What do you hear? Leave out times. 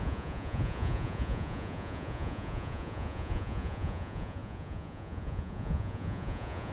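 Sea surf washing onto a sandy beach with wind blowing over the microphone.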